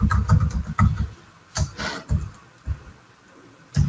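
Computer keyboard being typed on: a quick run of keystrokes in the first second or so, then a few scattered single strokes.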